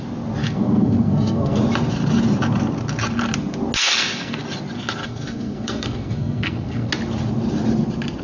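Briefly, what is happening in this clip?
A ladle scraping and tapping against a glass baking dish as creamy sauce is spread, with scattered light clicks and handling sounds.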